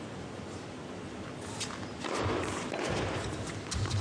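A hushed indoor tennis arena, then a serve a little over one and a half seconds in and the start of a rally: sharp racket strikes on the ball about once a second, with noise from play and crowd rising under them.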